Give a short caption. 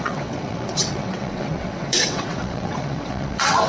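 Steel ladle clinking and scraping against a metal karahi as a thick mutton curry is stirred.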